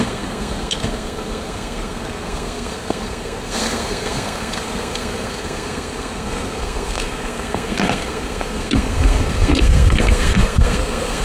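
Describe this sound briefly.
Honeybees buzzing steadily around an open hive. A few sharp knocks of hive parts being handled cut through it.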